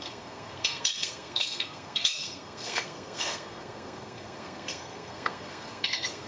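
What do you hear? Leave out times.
Steel parts of a compact metal bender clinking and knocking together as the ring assembly is fitted onto its pedestal: irregular metallic clinks, some ringing briefly.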